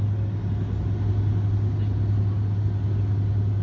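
Bombardier Q400 turboprop heard from inside the cabin on approach with the landing gear down: a loud, steady low drone from the six-bladed propellers, over a rumble of engine and airflow noise.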